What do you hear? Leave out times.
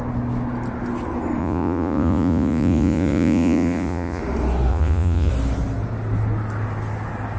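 Road traffic on a wide multi-lane avenue: cars and heavy vehicles passing with steady engine hum.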